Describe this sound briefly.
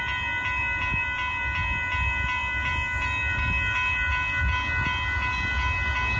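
Railroad crossing warning bells ringing steadily in a rapid, even rhythm.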